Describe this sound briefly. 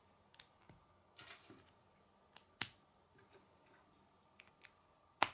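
K'nex plastic rods and connectors clicking as they are pressed and snapped together by hand.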